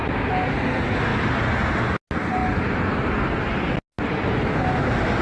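Steady outdoor background noise, a low even hum and hiss like distant traffic, cutting out completely for a moment twice. Faint short high blips sound about every two seconds.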